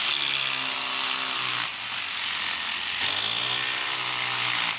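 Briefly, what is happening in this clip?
Electric drill boring into a plastered wall.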